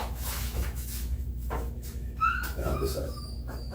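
Three-week-old Rhodesian Ridgeback puppies giving a few short, high squeaks and whimpers, about two and a half seconds in and again thinly near the end, with a few light knocks of handling.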